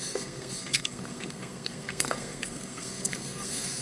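Close-miked biting and chewing of a frosted Pop-Tart pastry, with a few sharp crunches, the loudest about a second in.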